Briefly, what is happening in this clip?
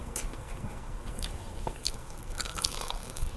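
Close-up chewing and crunching of crispy Popeyes fried chicken, many small crisp bites and wet chewing noises.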